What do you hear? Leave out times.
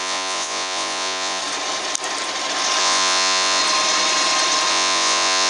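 Metalworking lathe running with a steady hum.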